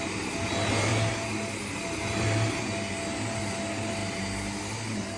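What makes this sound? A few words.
vacuum cleaner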